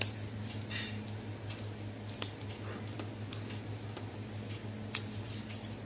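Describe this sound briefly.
Small scattered clicks and light handling noises as a sanding drum is fitted onto the mandrel and collet of a 12V mini electric grinder, over a steady low hum.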